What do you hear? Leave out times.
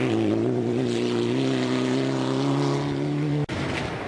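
Rally car engines revving hard, rising and falling in pitch through gear changes and corners on a gravel stage. The sound breaks off abruptly and starts again several times.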